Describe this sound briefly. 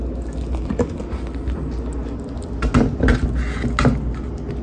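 Flaky baked pie crust of a chicken pot pie crackling and crumbling as it is cut and a slice is lifted out, with scattered short crunches and scrapes.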